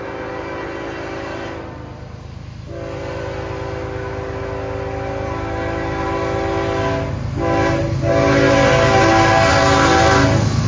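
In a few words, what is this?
train horn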